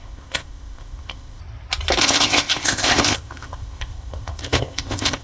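A person chewing a gummy sweet: two bursts of quick clicky mouth sounds, the first about two seconds in and the longer of the two, the second shorter, near five seconds.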